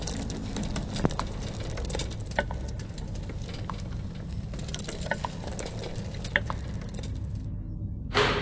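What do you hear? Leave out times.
A steady low hum with faint, scattered clicks and light rattles.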